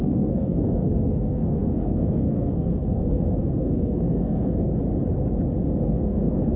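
Cabin noise inside an Airbus A321-231 climbing out after takeoff: the steady, loud drone of its IAE V2500 turbofan engines mixed with rushing airflow over the fuselage.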